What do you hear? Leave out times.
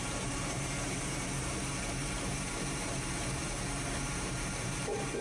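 Electric mixer running steadily at high speed, whipping chilled liquid cream into chantilly.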